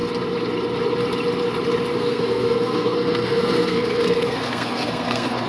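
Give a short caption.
Steady running water and pump hum from a fish room's aquarium filtration and aeration.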